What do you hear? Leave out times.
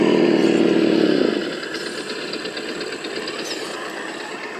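SENSE Innovations ESS-One+ engine sound module on an Axial SCX10 RC crawler, playing a simulated engine through its speaker.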